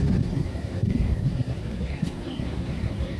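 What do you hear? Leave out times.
Outdoor street ambience: a steady low rumble of road traffic with faint background voices.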